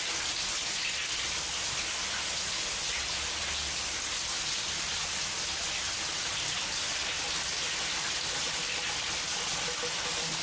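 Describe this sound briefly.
A shower running, a steady hiss of water spraying from the showerhead and splashing into a bathtub.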